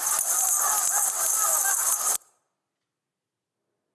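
Police body-camera recording of a crowd melee: shouting voices over a harsh, constant din, with frequent sharp knocks and clatter. It cuts off suddenly about two and a half seconds in, and near silence follows.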